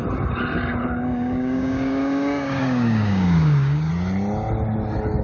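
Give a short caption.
BMW 3 Series drifting.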